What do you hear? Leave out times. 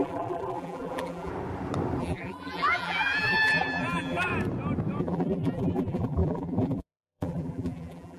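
Wind rumbling on the camera microphone over an open playing field.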